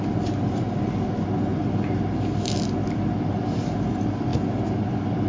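Steady low room hum, with a few faint rustles and scrapes of baseball trading cards being handled and set into a plastic card stand, the clearest a little past halfway.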